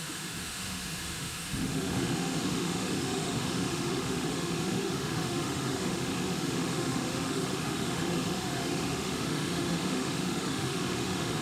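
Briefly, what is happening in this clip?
BR Standard Class 5 steam locomotive 73156 heard from its front end.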